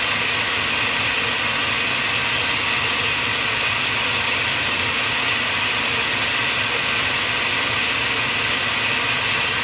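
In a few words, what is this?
blender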